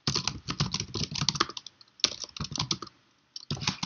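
Computer keyboard typing in three quick bursts of keystrokes with short pauses between them.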